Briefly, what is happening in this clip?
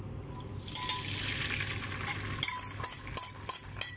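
Metal fork clicking and scraping against a bowl and a nonstick wok as raw egg is beaten and stirred, in quick runs of clicks.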